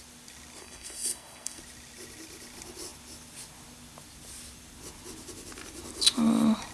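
Graphite pencil scratching lightly on paper in short strokes, shading and touching up a drawing. A brief, louder low-pitched sound comes near the end.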